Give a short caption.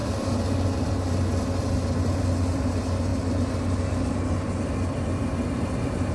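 Hyundai 220-series crawler excavator's diesel engine running steadily under work, heard close up.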